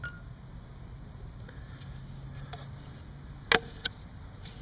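Scattered light clicks and taps from parts being handled at the motorcycle's oil fill, with one sharper knock about three and a half seconds in, over a faint low hum.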